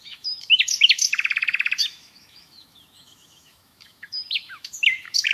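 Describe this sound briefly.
Common nightingale singing.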